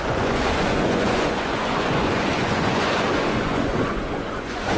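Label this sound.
waves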